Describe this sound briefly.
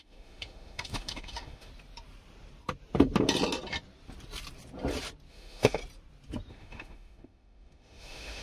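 Handling noises: clear plastic wrapping crinkling and rustling around a handheld car vacuum cleaner, with irregular clicks and knocks as its power cord and plug are handled. The vacuum's motor is not running.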